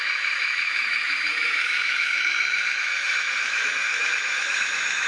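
Radio-controlled model tipper truck driving with a load on its bed, giving a steady engine-like whine whose pitch drifts slowly up and down.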